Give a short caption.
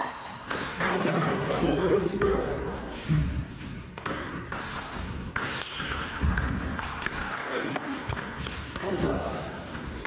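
Table tennis ball being hit back and forth in rallies: many sharp clicks of the celluloid ball off the bats and bouncing on the table, with people talking in the background.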